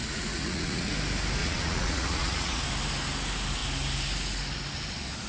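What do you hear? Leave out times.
Steady rush of the River Suir in flood, mixed with heavy rain.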